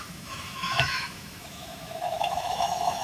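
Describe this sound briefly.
A lit spirit burner for a toy steam engine being handled: a few light knocks and short scrapes as it is set down and slid under the boiler.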